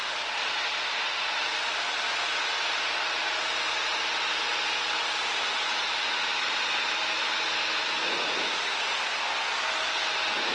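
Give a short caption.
A Cessna 172's piston engine and fixed-pitch propeller running steadily in flight, heard inside the cockpit as a loud, even drone with a hiss of rushing air.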